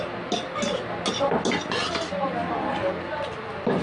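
Metal spoons clinking and scraping against ceramic bowls while people eat, with a few sharp clinks, the loudest pair near the end.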